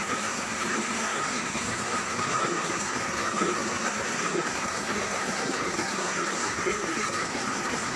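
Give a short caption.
Plastic recycling machinery, a grinder and a spiked chain conveyor washing shredded plastic sacking, running steadily: a continuous rapid clatter with a steady whine.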